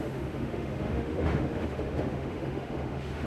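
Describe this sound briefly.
Pickup truck driving over a rough dirt farm track, heard from the open load bed: a low engine drone under wind buffeting the microphone, with scattered knocks and rattles from the bumps.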